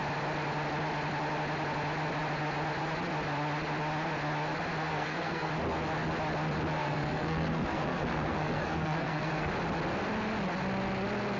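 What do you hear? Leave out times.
Blade 350 QX quadcopter's brushless motors and propellers humming steadily, heard close up through the onboard camera.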